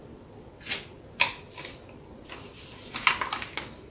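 Gloved hands handling a plastic paint cup over a plastic pouring container: a few short scrapes and clicks about a second in, then a run of crackly rustles in the second half.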